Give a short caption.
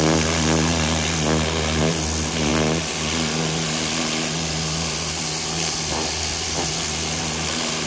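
Greenworks 2000 psi electric pressure washer running, its motor and pump humming steadily under the hiss of the water jet spraying the boat.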